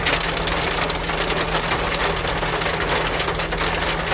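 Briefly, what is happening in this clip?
A hailstorm pelting a car's roof and windows, heard from inside the car.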